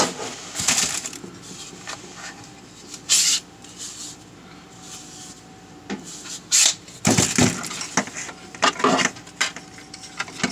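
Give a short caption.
Hands handling small plastic LED light panels, mini tripods and their packaging: irregular clicks, knocks and rustles.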